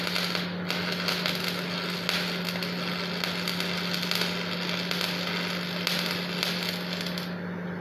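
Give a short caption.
Shielded metal arc (stick) welding: the arc crackling and spitting steadily as a coated electrode burns along the joint between two steel plates.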